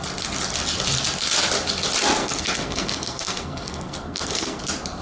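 Foil trading-card pack wrapper crinkling as it is handled and torn open by hand, in a run of irregular rustles, loudest about two seconds in, with another burst near the end.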